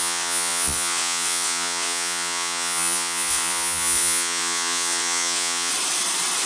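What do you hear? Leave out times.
Hand-held hair dryer blowing steadily while a round brush draws the hair straight, the blow-dry stage of a keratin straightening treatment.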